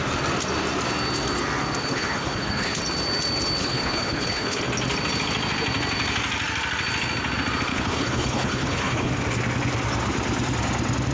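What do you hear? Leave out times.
Road traffic: motorcycle and car engines running close by, with a rough, rattling edge to the engine note.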